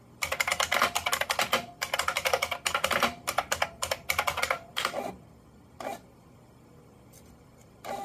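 Fast typing on a beige 122-key terminal keyboard, a quick run of sharp key clicks lasting about five seconds, then a single keystroke and a short burst near the end.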